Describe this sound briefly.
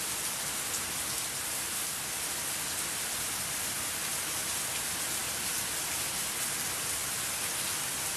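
Heavy rain pouring steadily on garden foliage and a tiled patio, an even hiss.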